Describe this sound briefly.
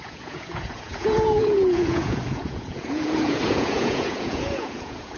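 Small waves breaking and washing up a sandy beach, with wind buffeting the microphone.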